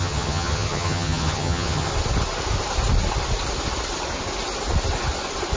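Small waterfall pouring over rock: a steady rushing hiss, with low, uneven rumbles underneath.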